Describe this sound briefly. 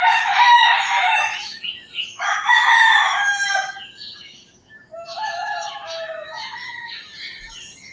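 Roosters crowing.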